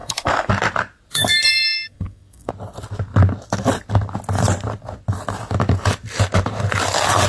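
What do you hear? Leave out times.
Lego minifigure blind bags being torn open and crumpled by hand, in repeated rustling bursts, with small plastic parts clicking as they are handled.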